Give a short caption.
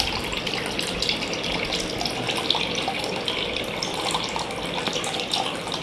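Thin streams of water pouring from three small pipe spouts into a tabletop aquarium. The sound is a steady trickling and splashing.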